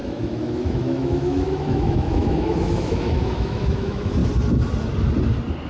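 Electric train running, with a motor whine that shifts in pitch over a heavy wheel rumble and a few knocks. The sound drops off about five and a half seconds in.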